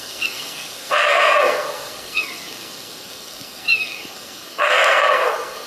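Roe deer barking: two short, harsh barks a few seconds apart. A small bird chirps briefly several times between them.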